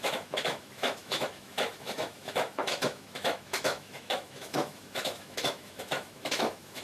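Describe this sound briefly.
A cat clawing at a scratching board, with rapid repeated raking strokes. The strokes come from a frail, elderly cat scratching with surprising vigour.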